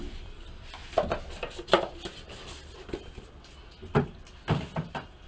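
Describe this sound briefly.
Handling noise on a tabletop: a hard plastic graded-card slab and cardboard boxes being set down and moved. It comes as a string of sharp clicks and knocks.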